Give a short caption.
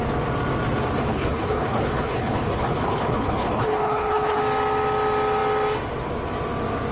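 Cab noise of an EMD WDG4D diesel-electric locomotive running at about 100 km/h: its two-stroke V16 diesel engine drones steadily over wheel and track noise.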